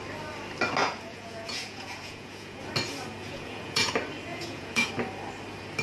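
Metal fork and whisk clinking against a plate of beaten egg: irregular sharp clinks, several in pairs, about one a second, the loudest a little over half a second in.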